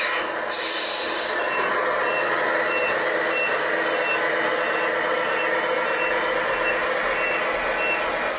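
A Tamiya 1/14 Mercedes Actros RC truck's sound unit: two short air hisses, then a steady simulated diesel engine under a reversing beeper that beeps about two and a half times a second and stops near the end, followed by another air hiss.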